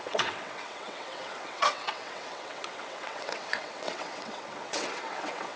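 Hand tools knocking and clinking on a part being fitted: a few sharp, separate knocks, the loudest about one and a half seconds in.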